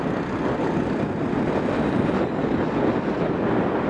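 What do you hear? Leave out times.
Racing go-kart at speed, heard from its onboard camera: the kart's engine running under load, largely buried in heavy wind noise on the microphone.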